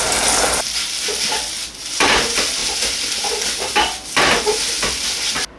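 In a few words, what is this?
wok frying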